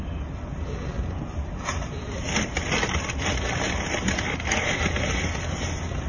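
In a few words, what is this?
bag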